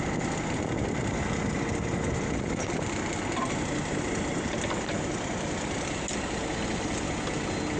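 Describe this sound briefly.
Fishing boat's engine running at idle, a steady drone with wind and water noise over it.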